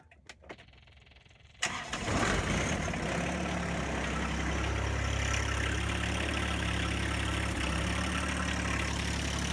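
John Deere 1025R's three-cylinder diesel engine fires about one and a half seconds in and settles into a steady idle: a cold start in deep frost without the block heater plugged in, after the glow plugs were cycled, and it starts right up.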